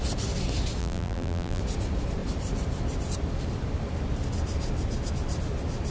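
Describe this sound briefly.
Polishing pad rubbed quickly back and forth over a copper wire ring, buffing the liver-of-sulfur darkening off its raised surfaces for an antiqued finish.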